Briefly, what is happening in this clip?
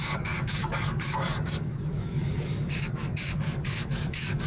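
Black permanent marker drawing a zigzag line on paper.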